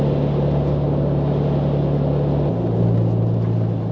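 2023 Ford Bronco Heritage's 2.3-litre turbocharged four-cylinder and road noise, heard from inside the cabin while cruising on a paved road: a steady low drone whose pitch drops abruptly about two and a half seconds in.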